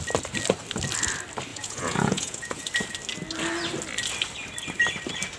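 A water buffalo gives a short, low call about midway, amid faint scuffs and clicks.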